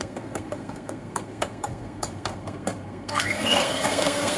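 Electric hand mixer beating ghee and powdered sugar in a glass bowl: at first sharp clicks come about four a second as the beaters knock the glass. About three seconds in, the motor whines up to speed and runs loudly and steadily.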